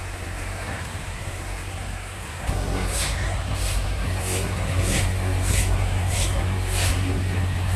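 Heavy rain falling, with a steady low rumble underneath. About three seconds in it gets louder, and regular short hissing swishes come roughly every two-thirds of a second.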